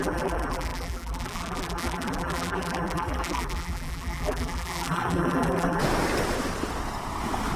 Parque Natural de Serra Gelada, Av. Oscar Esplá, l'Alfàs del Pi, Alicante, España - Playa de L'Olla. Playa de piedras.
Playa de L'Olla